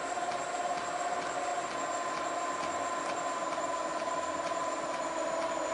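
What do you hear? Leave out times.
1957 CVA toolroom lathe running under its 4 HP three-phase motor, fed by a Huanyang VFD. The whine falls slowly in pitch as the drive frequency is stepped down.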